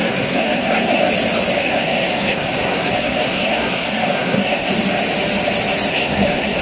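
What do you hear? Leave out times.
Automatic two-head servo liquid filling machine running with a steady mechanical hum, broken by a few sharp clicks.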